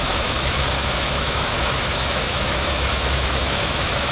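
Steady outdoor background noise: a continuous low rumble under an even hiss, with no distinct events.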